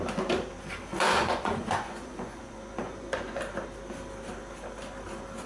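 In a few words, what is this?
laptop casing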